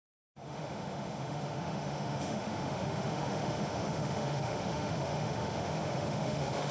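Fendt tractor's diesel engine idling steadily.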